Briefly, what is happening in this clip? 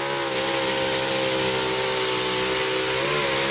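Pulling tractor's engine at full throttle under load.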